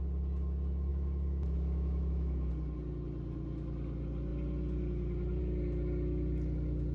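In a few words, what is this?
car engine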